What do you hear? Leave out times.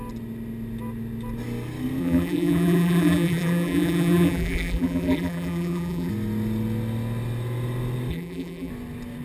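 Single-turbo BMW 335i straight-six, heard from inside the cabin, pulling at full throttle: the engine note climbs and drops back several times as it shifts up through the gears.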